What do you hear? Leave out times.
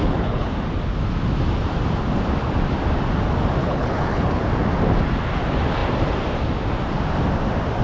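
Atlantic Ocean waves rushing in as a steady, continuous wash of surf.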